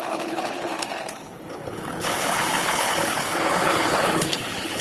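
Powermatic drill press running with a steady motor hum; from about two seconds in it turns louder and rougher as the spinning bit bores into a piece of wood.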